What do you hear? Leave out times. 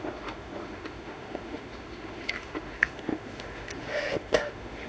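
Close-up mouth sounds of a person eating by hand: chewing a mouthful of stir-fried squid and rice, with small wet clicks and smacks.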